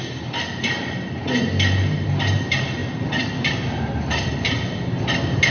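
Cable machine clinking metallically as biceps curls are done on it, a series of sharp clicks with a short ring, roughly one or two a second.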